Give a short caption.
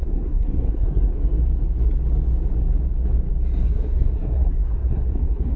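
A moving car heard from inside its cabin: a steady, loud low rumble of engine and tyres on the road.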